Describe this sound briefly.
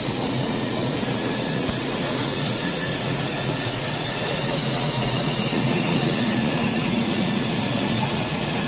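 Model Dean Goods 0-6-0 locomotive running along the track, its small electric motor whirring with a high hiss and its wheels running on the rails.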